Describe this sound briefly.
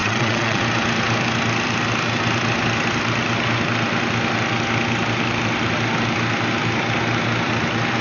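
Hot air balloon inflator fans running steadily: an engine hum under a rush of air as they cold-inflate the envelopes.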